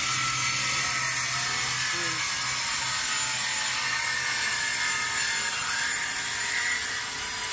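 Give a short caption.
Handheld power saw cutting through the Impala's old steel exhaust pipe: a loud, continuous cut with a steady whine that wavers slightly.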